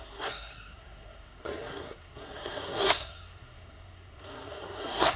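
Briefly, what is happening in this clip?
A small metal palette knife scraping across a canvas, dragging thick clear tar gel and acrylic paint, in about five separate strokes, several ending in a sharper scrape.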